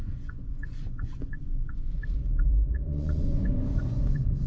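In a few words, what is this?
turn signal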